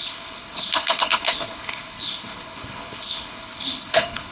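Click-type torque wrench on a bracket bolt being tightened to 30 newton metres: a quick run of five ratchet clicks about a second in, then two sharp single clicks near the end as the wrench reaches its setting.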